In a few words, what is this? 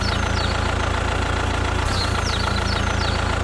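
diesel engine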